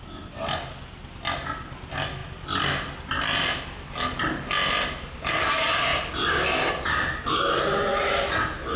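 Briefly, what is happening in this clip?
Domestic pigs in concrete pens grunting and calling.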